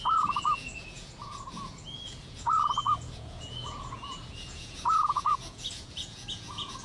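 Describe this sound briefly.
Zebra dove cooing.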